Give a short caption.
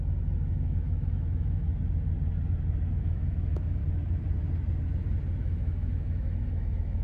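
Semi-truck idling, a steady low rumble heard inside the sleeper cab.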